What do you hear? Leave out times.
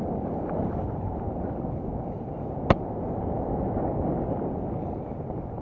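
Mountain bike rolling fast down a dirt forest trail: a steady rumble of tyres and riding noise.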